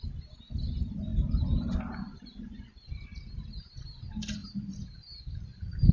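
Wind buffeting the microphone in uneven gusts, with faint bird chirps in the background and a single sharp click about four and a half seconds in.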